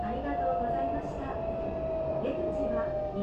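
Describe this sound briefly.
Electric commuter train heard from inside the carriage, rumbling along the rails with scattered wheel clicks over rail joints.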